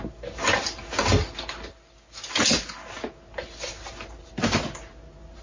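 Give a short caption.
Someone handling things at a wooden dresser: a few rustles and light knocks.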